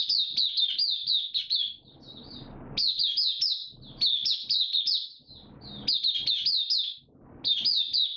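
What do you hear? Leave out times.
Caged white-eye singing without pause.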